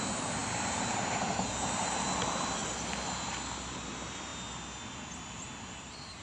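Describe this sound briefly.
MJX Bugs 2W quadcopter's brushless motors heard from below as a faint high whine that wavers in pitch, over a steady outdoor hiss.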